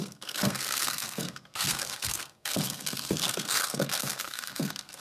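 Baking paper crinkling and rustling in irregular crackles as hands press and fold it into a square glass baking dish, with a short lull about two and a half seconds in.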